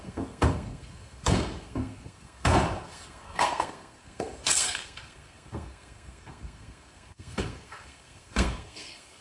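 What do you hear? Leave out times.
The trunk lid of a 2013–2014 Nissan Sentra being slammed shut and lifted again several times.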